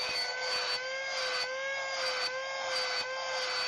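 Small cordless handheld car vacuum cleaner running: a steady, high motor whine whose pitch wavers slightly a few times as it is held and tested.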